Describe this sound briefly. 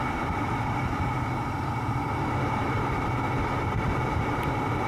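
Steady low hum inside a VW Golf 7's cabin while the Climatronic system runs its flap-actuator calibration, with no distinct clicks or knocks standing out.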